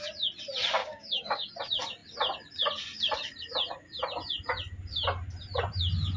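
Domestic chickens clucking and peeping: a rapid run of short, high, downward-sliding chirps over lower clucks.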